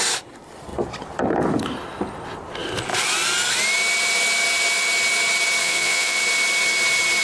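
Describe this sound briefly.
Cordless drill boring a bolt hole through a boat's deck: a short run, a pause.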